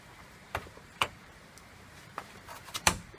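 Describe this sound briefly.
Plastic hubcap being pressed and tapped into place on a minivan's wheel by hand.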